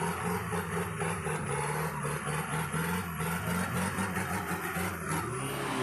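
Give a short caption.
Off-road pickup engine revving hard in deep mud, its pitch rising and falling as the driver works the throttle.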